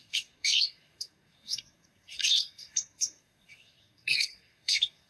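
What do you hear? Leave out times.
Pet lovebirds chirping.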